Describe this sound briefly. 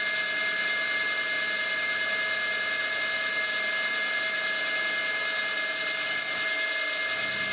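Benchtop mill-drill running, its spindle turning a twist drill that feeds into a clamped part to drill a tap hole for an M4 thread.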